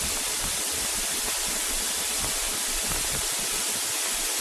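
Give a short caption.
Steady, loud hiss like radio static or white noise in a Cessna 172's cockpit audio, with no voices.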